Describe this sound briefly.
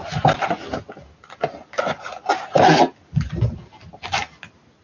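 A cardboard blaster box being opened and its foil trading-card packs handled.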